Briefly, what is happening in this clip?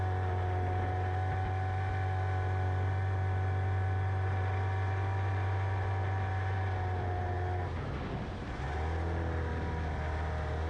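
Tohatsu 25 outboard motor running steadily under way.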